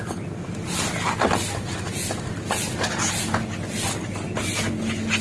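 Dough being kneaded by hand in a steel bowl: repeated soft pressing and squelching strokes about once or twice a second, with one sharper knock about one and a half seconds in.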